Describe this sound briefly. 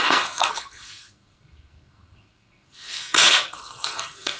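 Plastic audio cassette cases clacking as they are picked up and put down one after another.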